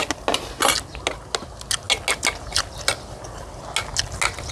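Spoon and chopsticks clicking and clinking against china plates and bowls during a meal: a rapid, irregular string of small sharp clicks.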